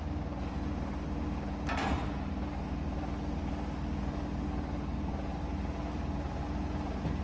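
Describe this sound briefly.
Guernet Tyrebox truck tyre changer running with a steady mechanical hum while it works a truck tyre onto its rim.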